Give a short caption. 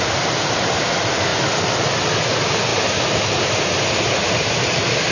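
A rocky mountain stream rushing over stones in small white-water cascades: a steady, even rush of water.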